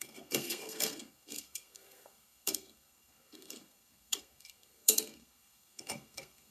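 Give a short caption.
Irregular small clicks and taps from fingers handling a 1:64 scale diecast metal Mini Cooper model.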